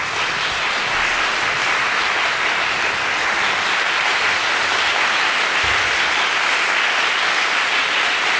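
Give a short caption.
Audience applauding.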